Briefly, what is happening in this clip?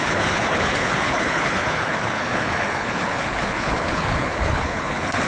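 Ocean surf: waves washing ashore as a steady rushing noise.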